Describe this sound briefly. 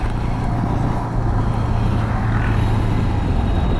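Bajaj Avenger 220's single-cylinder engine running steadily while riding in traffic, heard from on board with road noise.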